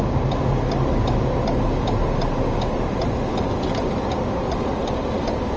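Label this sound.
turn signal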